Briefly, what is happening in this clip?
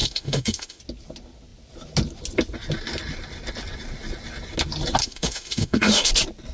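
Knocks and clicks of hand tools handled on a wooden workbench.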